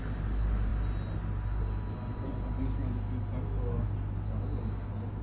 bookstore, Breite Str., Köln, Deutschland - advertising, rotating
sound of a rotating advertising, entrance of a bookstore, Köln
(Sony PCM D50, Primo EM172)